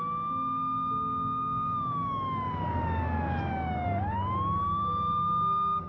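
A siren wailing: its pitch rises and holds, falls slowly for about two seconds, then climbs quickly back up and holds again.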